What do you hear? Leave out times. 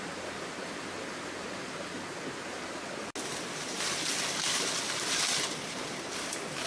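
Steady rush of a flowing stream, broken several times by short bursts of crackling and rustling as dry brush and leaf litter are disturbed.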